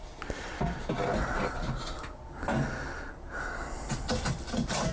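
Metal cooking grate being set back into a Char-Griller Akorn kamado grill: a few knocks and scrapes of metal on metal, the loudest about five seconds in.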